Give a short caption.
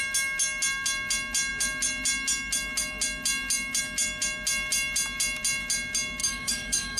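A grade-crossing bell rings steadily while a diesel locomotive approaches, its low engine rumble building.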